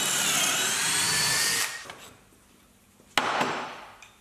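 Cordless drill turning a stepped pocket-hole bit into a ripped-down 2x4 held in a pocket-hole jig, a steady whir that stops about two seconds in. After a short silence, a single sharp knock.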